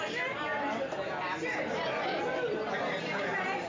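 Many people talking at once in a crowded bar, a steady hubbub of overlapping conversations.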